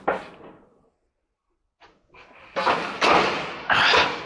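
Sheet-metal bangs and rattling of a White Westinghouse clothes dryer's front panel being knocked against the cabinet while it is fitted onto its little bottom hooks. Two light knocks come at the start, then a run of louder clanks with a ringing rattle in the second half.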